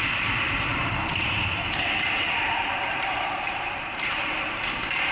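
Ice hockey play on the rink: skate blades scraping the ice under sharp clacks of sticks and puck, the loudest just after the start and several more spread through, echoing in a large arena.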